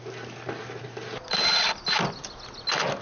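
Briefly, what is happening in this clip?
Handling noise of cable and line fittings being worked by hand: a string of irregular clicks, knocks and rattles.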